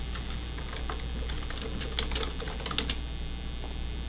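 Computer keyboard keystrokes: irregular clicks that come thickest from about one and a half to three seconds in, as text is deleted in a word processor. A steady low electrical hum lies underneath.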